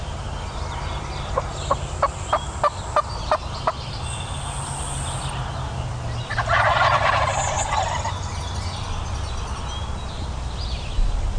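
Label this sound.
turkey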